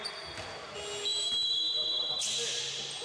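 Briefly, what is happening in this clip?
Indoor basketball game: the ball bouncing on a hardwood court, short high squeaks of sneakers, and players' voices calling out, all echoing in a large hall.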